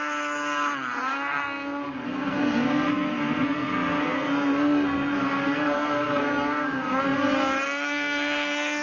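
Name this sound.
snowmobile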